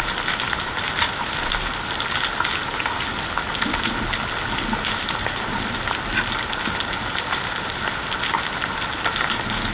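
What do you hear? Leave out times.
Underwater ambience picked up by a camera on the seabed: a steady crackling hiss full of scattered small clicks, with two brief low thumps late on.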